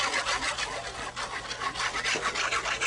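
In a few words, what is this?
glue applicator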